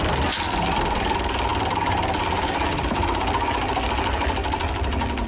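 Roulette wheel spinning, its ball ticking over the frets in a fast, even run of clicks, with one sharp click about half a second in.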